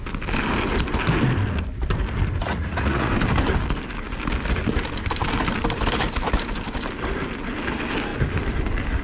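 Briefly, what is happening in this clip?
Mountain bike descending a dirt and rock trail: tyres rolling over the ground with frequent rattles and knocks from the bike, under heavy wind rumble on the camera's microphone.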